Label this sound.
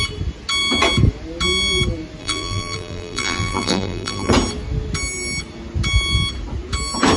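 reversing alarm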